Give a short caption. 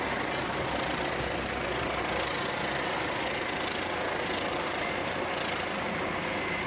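Steady, loud engine noise from heavy vehicles.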